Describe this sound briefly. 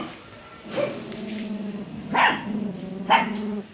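Young puppies barking and yapping.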